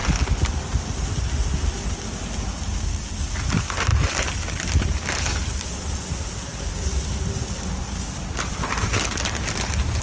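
Breaded chicken cutlets sizzling with a steady hiss and light crackle on a hot Blackstone 36-inch griddle. A few brief rustles come from a plastic bag of shredded mozzarella as the cheese is sprinkled on, about four to five seconds in and again near nine seconds.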